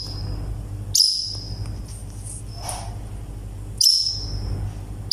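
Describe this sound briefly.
Parrotlet (Forpus) giving seven sharp, loud, high-pitched calls at irregular intervals.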